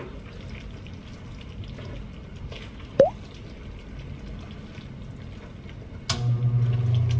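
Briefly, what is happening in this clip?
Thick rosé pasta sauce bubbling in a frying pan.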